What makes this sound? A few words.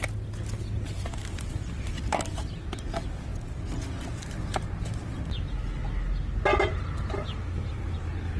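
firewood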